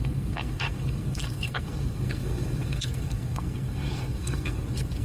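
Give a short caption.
Close-up mouth sounds of a person eating chow mein noodles: chewing with many short, sharp clicks and smacks, over a steady low hum.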